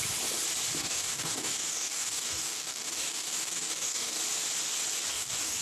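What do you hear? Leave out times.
Carrot sticks sizzling in oil in a frying pan, a steady hiss.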